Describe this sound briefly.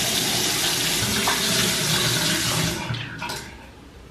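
Bathroom sink tap running steadily into the basin.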